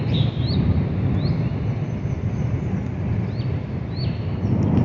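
Low, steady rumble of a distant jet airliner, growing louder near the end, with small birds giving about five short chirps that rise and then drop.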